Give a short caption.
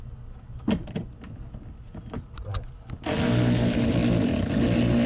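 A few light clicks and taps.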